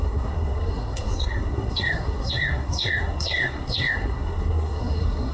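A songbird calling a run of about seven sharp, falling notes, roughly two a second, the later ones loudest, over a steady low rumble.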